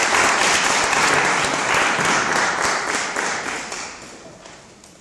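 Audience applauding, the clapping fading away over the last second or two.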